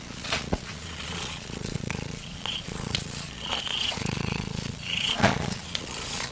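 Domestic cat purring while being brushed, the purr swelling and fading with each breath about once a second. Short scratches of a metal-pin brush through the fur sit over it, with a couple of sharp clicks, the loudest about two thirds of the way in.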